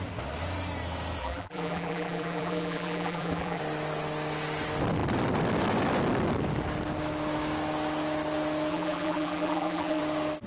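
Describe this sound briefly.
Mechanical prune harvester running, its engine and conveyor giving a steady whine.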